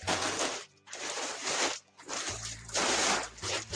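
Clear plastic bag crinkling as it is handled, in three long spells of rustling.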